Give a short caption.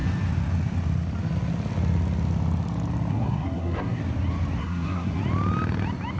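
A long line of cruiser and touring motorcycles riding past, their engines giving a steady low drone.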